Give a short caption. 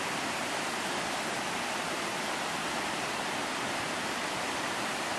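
The Ohanapecosh River rushing over rocks and shallow rapids.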